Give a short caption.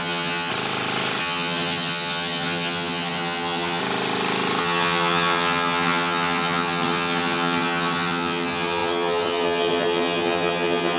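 Small homemade steam engine running.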